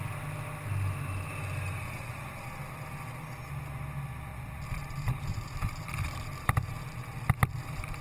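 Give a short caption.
Engine of an open off-road vehicle running steadily under way.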